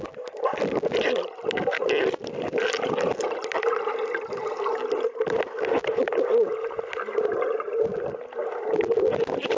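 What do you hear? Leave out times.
Muffled water gurgling and sloshing over a wet, submerged camera microphone after a jump into a creek swimming hole.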